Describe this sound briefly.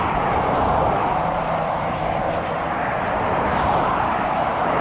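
Steady rush of highway traffic passing at speed, with a motorcycle engine running low underneath.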